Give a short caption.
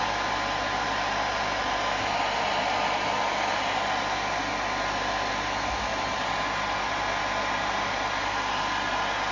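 Hair dryer running continuously, a steady even blowing hiss with a faint motor whine and no changes in speed.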